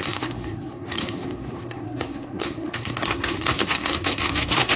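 Paper baking-powder sachet crinkling and being tapped as the powder is shaken out into the bowl: a run of small irregular clicks and ticks, thickest in the second half.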